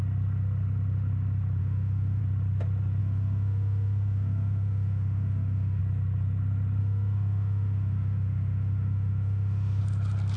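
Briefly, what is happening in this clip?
Exhaust of a 1999 Dodge Stratus with its factory catalytic converter and a Cherry Bomb muffler, the engine running steadily with a deep, even hum and no revving.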